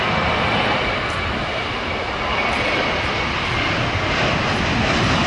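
Airbus A321-200's twin jet engines at take-off power as the airliner rolls down the runway and rotates. The steady noise grows a little louder near the end.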